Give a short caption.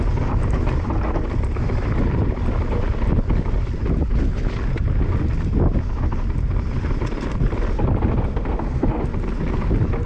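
Wind rushing over the camera microphone together with the tyres and frame of a Santa Cruz Megatower mountain bike rumbling and rattling down a rocky dirt trail, with frequent knocks and clatters as it hits stones and bumps.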